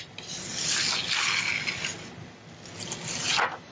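Sheet of sublimation transfer paper being peeled off a freshly heat-pressed polyester blanket and lifted away, rustling and crinkling in a few bursts.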